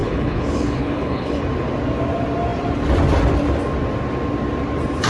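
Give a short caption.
New York City Subway L train running on its track.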